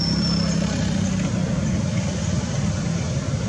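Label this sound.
vehicle engine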